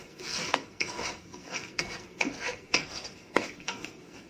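A spatula stirring and scraping a thick tomato masala around a nonstick pan, in quick repeated strokes, about two or three a second, with small clicks where it knocks the pan.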